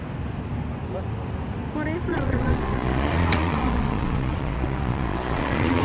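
Steady low rumble of road traffic that swells a little in the middle, as if a vehicle is passing, with faint voices briefly in the background.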